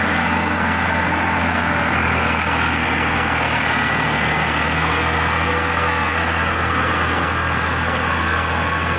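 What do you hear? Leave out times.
Massey Ferguson 7250 DI tractor's three-cylinder diesel engine running steadily under load as it pulls a PTO-driven rotavator through wet paddy mud.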